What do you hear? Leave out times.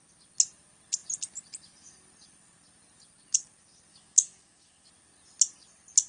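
Cabai gunung (blood-breasted flowerpecker) calling.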